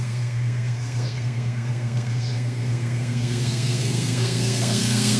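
A steady low hum throughout, with a rushing noise that swells up about three and a half seconds in and lasts to the end.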